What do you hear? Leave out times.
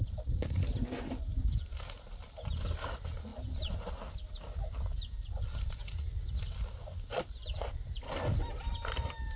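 Chickens clucking with many short, high, falling chick peeps, over the scrapes and a few sharp knocks of a long-handled shovel working stony ground.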